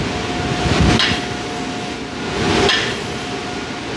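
Two ringing metal-on-metal hammer blows about a second and three quarters apart, over the steady noise of a blast furnace cast house.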